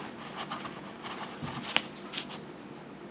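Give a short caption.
Paper towels rustling and paintbrushes scratching on ceramic mugs and a paint palette, in two dense spells of scratching.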